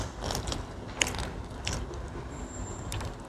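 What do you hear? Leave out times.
People chewing pizza with the mouth close to the microphone: irregular crisp crunches and mouth clicks.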